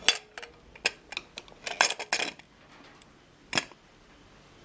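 Aluminium pressure cooker lid being fitted and twisted shut: a run of metal clinks and knocks over the first two and a half seconds, then one sharp click about a second later.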